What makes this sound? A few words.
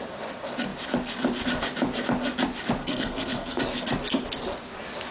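pumpkin carving saw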